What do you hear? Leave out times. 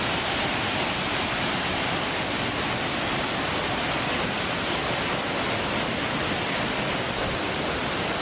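Victoria Falls: water plunging over the cliff into the gorge, heard as a loud, steady, unbroken rush of noise.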